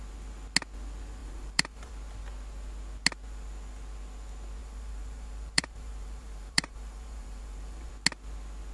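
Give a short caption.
Computer mouse button clicking: about fourteen single sharp clicks at uneven spacing as anchor points are placed with a pen tool, over a steady low hum.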